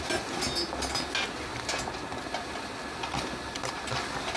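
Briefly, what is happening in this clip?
Chopped fruit tipped from a plastic chopping board into a large bowl: scattered light knocks and taps of the board against the bowl and of fruit pieces dropping in, coming in a few short clusters.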